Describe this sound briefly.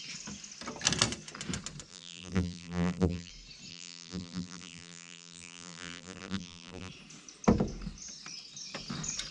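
Scattered knocks, clicks and rattles of fishing gear being handled in a small flat-bottomed boat.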